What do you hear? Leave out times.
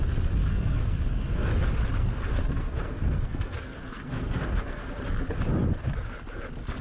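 Enduro motorcycle engine being ridden hard along a trail, revving up and easing off with the throttle.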